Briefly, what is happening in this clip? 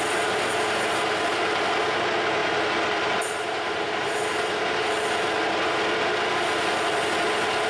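Harrison M300 geared-head lathe running steadily, its gears whining, while a boring bar cuts into a spinning brass workpiece.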